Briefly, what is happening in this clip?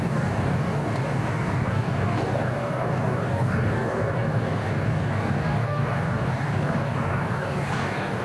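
Steady urban traffic noise: a constant low rumble of road vehicles.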